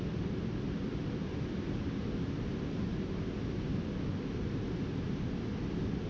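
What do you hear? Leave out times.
Steady low rush of river water pouring over a low dam, an even rumbling noise that does not change.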